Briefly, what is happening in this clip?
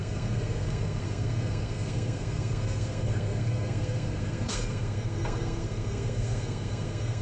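A large engine running steadily with a low rumble.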